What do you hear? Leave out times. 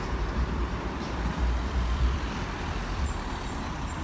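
City bus engine running inside the cabin.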